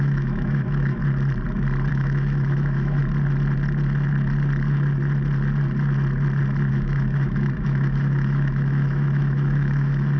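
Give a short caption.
Can-Am Maverick Trail 800 side-by-side's Rotax 800 V-twin engine running at a steady, even speed with little change in pitch.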